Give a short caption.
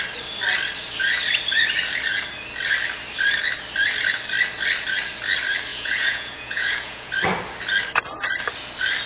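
A group of toucans calling to each other.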